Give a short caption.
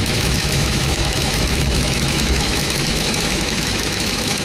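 N gauge model freight train, an EF65 electric locomotive hauling container wagons, running past on plastic track: a steady rattling hiss of small wheels on the rails with the low hum of the model's motor.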